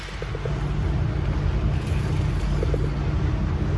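Shimano Exsence BB spinning reel cranked fast by hand: a steady low whirr of the gears and rotor that builds over the first second and then holds. It runs smoothly and quietly, a sign the reel is in good working order.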